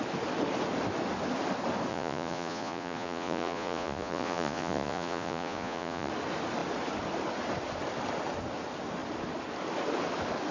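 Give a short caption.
Sea waves washing in calm weather, with wind gusting on the microphone.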